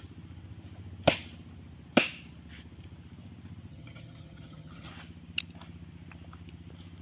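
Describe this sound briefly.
Steady high-pitched drone of tropical insects.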